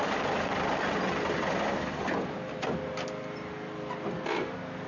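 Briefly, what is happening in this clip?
Land Rover Defender 110's 200Tdi four-cylinder turbodiesel engine running as the vehicle is driven on a gravel road.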